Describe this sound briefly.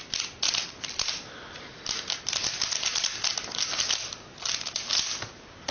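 A QiYi Thunderclap v1 3x3 speed cube being turned one-handed at speed.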